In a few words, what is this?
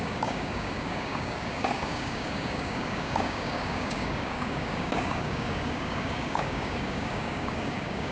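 tennis ball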